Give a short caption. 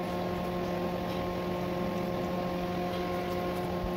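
Steady electrical hum with several fixed tones running throughout, with a few faint taps and clicks as fried eggplant slices are laid into a metal baking tray.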